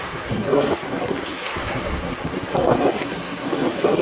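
Wind buffeting the microphone beside open water, an uneven low rumble, with a single sharp click about two and a half seconds in.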